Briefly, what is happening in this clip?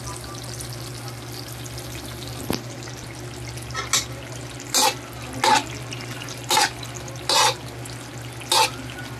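Thick coconut-milk sauce of ginataang papaya with sardines simmering in a wok.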